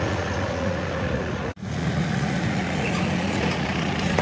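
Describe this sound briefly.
Off-road 4x4 engines, a Mitsubishi Pajero and a Toyota Land Cruiser among them, running at low speed over rough ground in a run of short clips.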